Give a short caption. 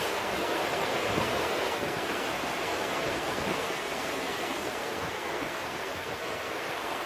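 Sea surf breaking and washing over rocks in a small cove.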